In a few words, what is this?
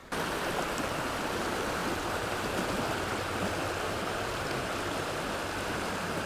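stream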